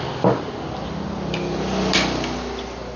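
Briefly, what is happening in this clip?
Handling a wireless handheld microphone: scattered clicks and taps as its battery barrel is unscrewed and pulled off to reach the batteries.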